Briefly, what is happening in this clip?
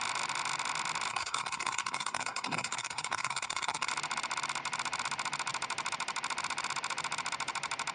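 A steady machine hum made up of several steady tones over a faint hiss, unchanged throughout.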